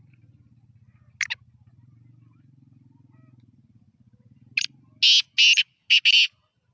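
Male black francolin calling: one short harsh note about a second in, then about four and a half seconds in its loud grating call of four or five clipped notes in quick succession.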